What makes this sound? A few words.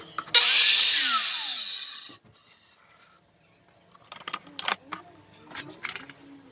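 circular saw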